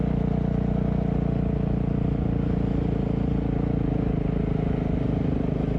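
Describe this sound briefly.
Motocross dirt bike engine running.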